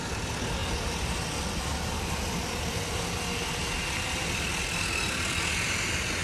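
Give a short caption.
Steady low outdoor rumble, like distant road traffic.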